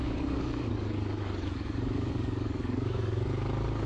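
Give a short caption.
Enduro motorcycle engine running steadily as the bike is ridden, its note rising and falling gently with the throttle in slow swells.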